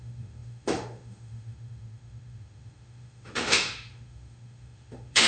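Plastic drafting triangle and dry-erase marker handled against a whiteboard: a sharp tap about half a second in, then two short scraping strokes near three and a half and five seconds in, over a low steady room hum.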